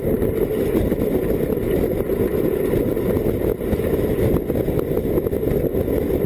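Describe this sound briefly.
Wind rushing over an action camera's microphone on a bicycle descending at about 45 km/h: a loud, steady low rumble with no breaks.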